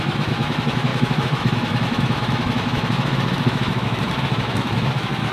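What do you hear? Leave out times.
Woodland Mills HM130 Max sawmill's engine running steadily.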